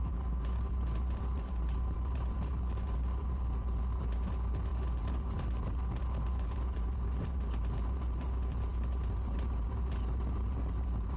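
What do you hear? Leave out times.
Heathrow ULTra pod, a battery-electric rubber-tyred personal rapid transit car, running along its concrete guideway, heard from inside the cabin: a steady low rumble with a faint, steady electric-motor whine.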